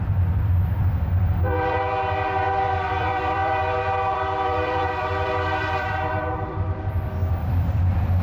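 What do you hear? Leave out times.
An approaching diesel freight locomotive rumbles low and steadily and sounds its multi-chime air horn in two long blasts.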